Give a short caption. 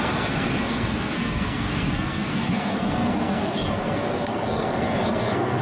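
The twin jet engines of a Eurofighter Typhoon running at high power as the fighter climbs away after an approach and go-around. The noise is steady and even.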